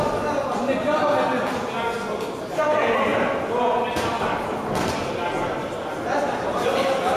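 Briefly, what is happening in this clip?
Shouting voices echoing in a large sports hall during an amateur boxing bout, loudest in several spells, with scattered sharp thuds of gloved punches landing.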